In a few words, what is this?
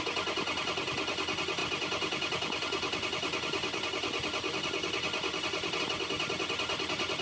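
diesel engine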